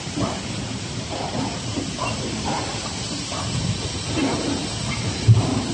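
Cartoning and overwrapping packing line machinery running: a steady hiss with a faint high-pitched sound that repeats at a steady pace with the machine's cycle, and a single low thump about five and a half seconds in.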